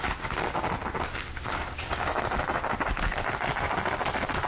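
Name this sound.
scratching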